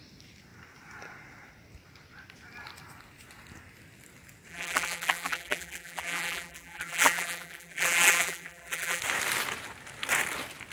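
Dry fallen leaves crunching and rustling in irregular bursts, beginning about four seconds in after a quiet start.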